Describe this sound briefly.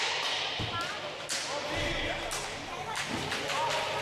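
Inline hockey warm-up: repeated sharp cracks of sticks hitting pucks and of pucks striking the rink boards, coming at irregular intervals, each with a short echo in a large hall.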